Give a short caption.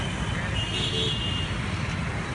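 Busy city road traffic at close range: a steady rumble of car, bus and motorcycle engines and tyres, with several short horn toots scattered through it.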